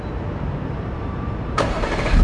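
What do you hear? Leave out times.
Car engine starting.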